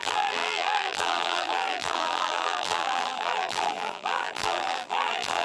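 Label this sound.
chest beating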